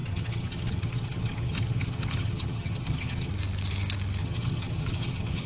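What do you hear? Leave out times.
Rolled egg omelette frying on a ridged grill pan: a steady sizzle, with a steady low hum underneath and a few light clicks of metal tongs as it is turned.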